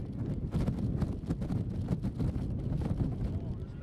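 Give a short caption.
Open-air sound of a youth football match: a constant low rumble crossed by many short knocks, with scattered distant shouts from players and onlookers.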